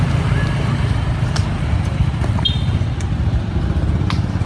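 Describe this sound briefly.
Steady low rumble of motor traffic.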